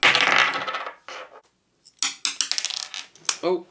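Small metal parts from a microphone's yoke mount clatter onto a wooden desk. First comes a sharp metallic hit with ringing. About two seconds in, a quick run of small clinks dies away, like a washer bouncing and settling.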